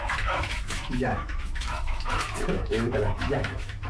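A dog whining in short, repeated whimpers.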